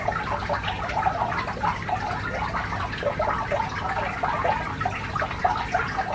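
Water trickling steadily, a dense irregular patter of small drips and splashes.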